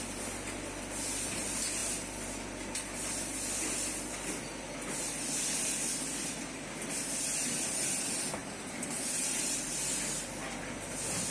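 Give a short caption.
Hinnli HINN-101C two-line log saw machine running on a tissue production line.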